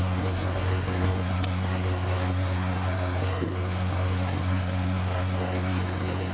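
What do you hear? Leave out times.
R68 subway car running at speed, heard from inside the car: a steady rumble with a constant low hum underneath.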